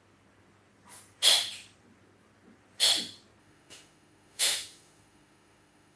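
Three short, sharp hissing puffs of air, about a second and a half apart, each with a softer lead-in.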